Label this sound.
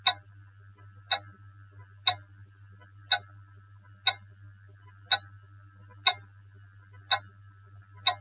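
ticking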